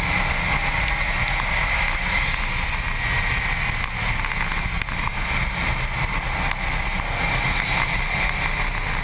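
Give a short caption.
Wind and road noise on a bumper-mounted camera on a Subaru WRX STi at track speed, with the car's turbocharged flat-four engine running underneath. The engine note shifts in pitch with throttle and gears.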